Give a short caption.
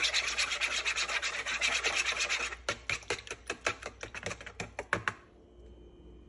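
Wire whisk beating a French toast egg mixture in a mixing bowl, its wires scraping the bowl in quick, rhythmic strokes.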